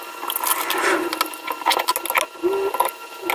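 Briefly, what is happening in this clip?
Scattered light clicks and knocks of an opened bench power supply's sheet-metal case and plastic front panel being handled, with a screwdriver working inside it.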